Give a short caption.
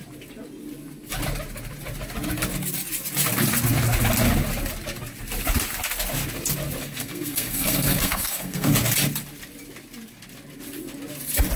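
Domestic pigeons cooing in a small enclosed loft, a low rolling coo repeated over and over, mixed with sharp flaps and claps of wings as birds take off from and land on a wooden perch.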